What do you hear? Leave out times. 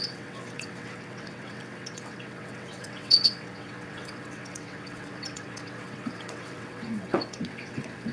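Golden mantella frogs calling.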